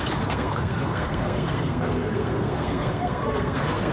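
Busy store ambience: indistinct background voices over a steady low hum.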